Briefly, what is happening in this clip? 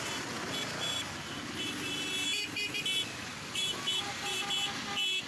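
A procession of motorcycles riding slowly past, their engines running.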